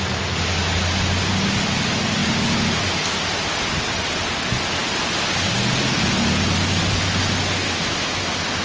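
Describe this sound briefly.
Steady rain from a hurricane rainstorm, an even hiss.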